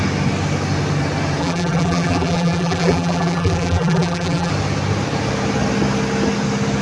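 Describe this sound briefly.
Steady low drone of a truck's engine with road and tyre noise, heard from inside the cab while driving.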